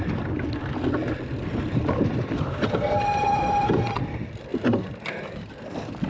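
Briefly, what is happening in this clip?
Cyclocross bike riding fast over bumpy grass and mud: steady tyre rumble and frame rattle with many small knocks.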